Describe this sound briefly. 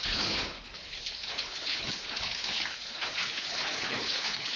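Heavy hail and rain pelting down: a dense hiss crowded with many sharp ticks of hailstones striking hard surfaces.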